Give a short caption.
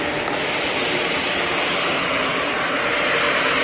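Shark Navigator Anti-Allergen upright vacuum cleaner running steadily while it is pushed over carpet.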